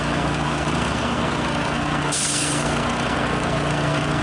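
Engine running steadily at an even pitch. A short, sharp hiss cuts in a little past halfway and lasts about half a second.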